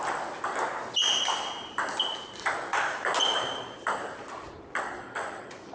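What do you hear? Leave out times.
Celluloid-type table tennis ball clicking off paddles and the table during a rally, a quick run of sharp knocks.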